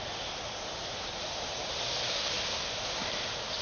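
Steady outdoor background hiss with no distinct events, swelling slightly about halfway through.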